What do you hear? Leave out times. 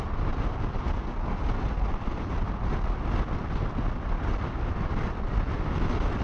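Steady mix of Yamaha NMAX scooter engine, tyre and road noise, with wind rushing over the microphone at riding speed. No single event stands out.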